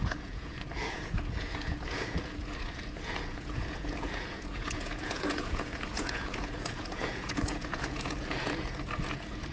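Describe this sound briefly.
Bicycle being ridden uphill: steady wind and road rumble on the camera microphone, with frequent small clicks and rattles from the bike.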